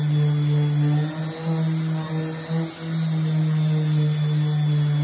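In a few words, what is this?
orbital sander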